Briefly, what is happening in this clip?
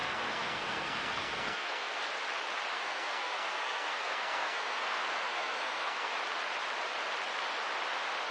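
Steady rain and wind as a constant, even hiss with no separate drops or gusts standing out.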